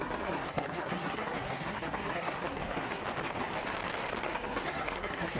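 Ivatt steam locomotive running, heard from beside its cab with steady wind noise buffeting the microphone.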